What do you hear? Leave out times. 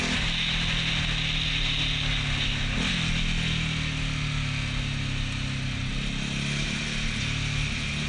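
Motorcycle engine under way, its revs rising and falling again and again through the gears, with wind noise on the microphone.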